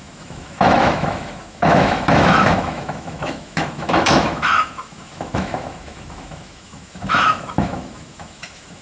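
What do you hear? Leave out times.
Irregular knocks, bumps and scrapes of objects being handled.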